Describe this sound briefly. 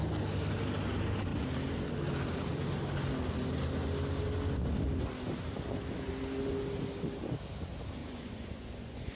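Personal watercraft engine running under load as it tows an inflatable catamaran past at speed.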